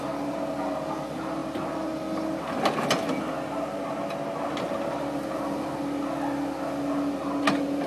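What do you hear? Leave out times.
Kobelco SK135SR excavator's diesel engine and hydraulics running steadily under load as it digs, lifts and swings a bucket of soil, its tone wavering slightly.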